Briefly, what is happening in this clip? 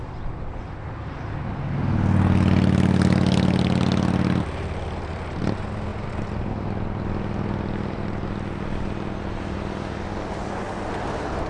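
Road traffic passing, with a heavy diesel engine note.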